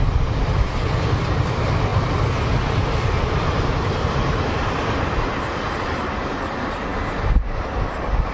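Passenger train coaches rolling past on the track: a loud, steady rumble of steel wheels on the rails that fades slightly as the train moves away. Near the end the sound drops out briefly.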